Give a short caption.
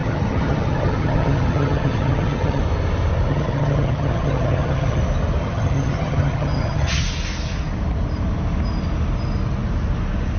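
Union Pacific office car special passing close by: a loud, steady rumble of passenger-car wheels on the rails.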